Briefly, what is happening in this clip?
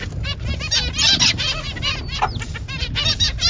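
Baby chicks peeping: many rapid, high-pitched cheeps that swell into louder spells and ease off again throughout.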